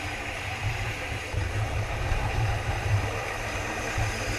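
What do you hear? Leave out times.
Light aircraft engine running steadily beside the jump plane, with gusty wind buffeting the microphone.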